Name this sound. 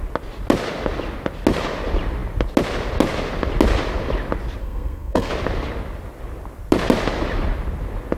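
fireworks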